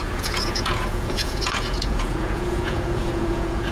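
Light clicks and taps from a metal floppy drive and a plastic strip being handled and set down on a work mat, with one sharper click about one and a half seconds in, over a faint steady hum.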